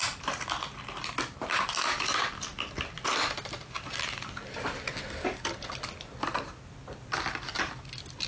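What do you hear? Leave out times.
Cardboard box and plastic packaging of a diecast model car being torn open and handled.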